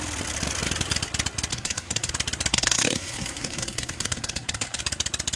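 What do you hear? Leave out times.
Vintage military motorcycle engine running just after starting.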